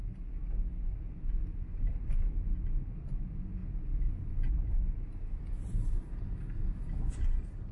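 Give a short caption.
Car driving on a rain-wet road.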